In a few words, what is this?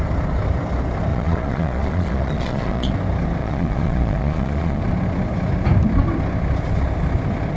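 truck engine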